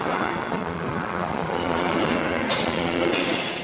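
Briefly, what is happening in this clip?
Electric passenger train passing close by.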